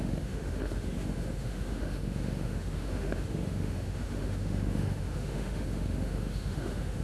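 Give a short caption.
Domestic cat purring close up: a continuous low, rough rumble.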